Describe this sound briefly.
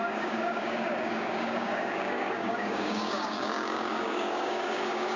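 A pack of street stock race cars running hard around a paved oval, their engines a loud, steady, layered drone.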